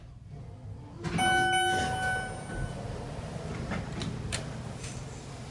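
Schindler MT 300A traction elevator arriving at a floor: a single chime about a second in that rings and fades, then the car doors sliding open with a steady low rumble and a few clicks.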